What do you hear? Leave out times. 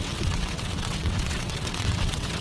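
Heavy rain pelting a moving car's windshield and roof, heard from inside the cabin, over the steady low rumble of the car driving on the wet road.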